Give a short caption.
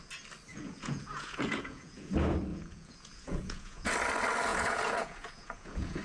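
Repeated knocks, clanks and rattles of moving equipment, wooden dollies and a metal frame, being shifted about on asphalt.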